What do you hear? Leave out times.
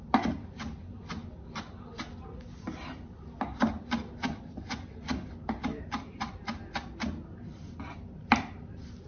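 Chef's knife roughly chopping fresh parsley on a wooden cutting board.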